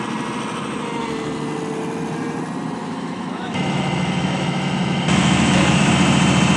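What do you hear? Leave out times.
Doosan tracked excavator's diesel engine running steadily.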